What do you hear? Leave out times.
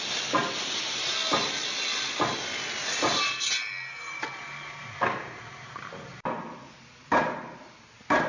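Electric miter saw cutting carved wooden moulding.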